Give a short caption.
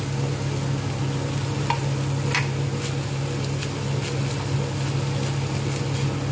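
Minced meat sizzling in a frying pan while a spatula stirs it, with scattered light scrapes and ticks against the pan. A steady low hum sits under it throughout and is the loudest part.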